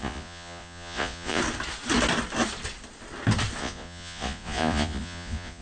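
Handling noise as a person gets up and reaches the camera: irregular knocks and thumps with rustling in between, the loudest thump about four and a half seconds in, then the sound cuts off just before the end.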